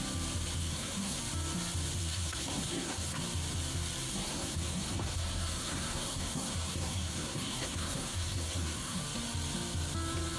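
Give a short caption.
Pork heart sizzling in a frying pan, a steady frying hiss, with a few sharp knocks scattered through it.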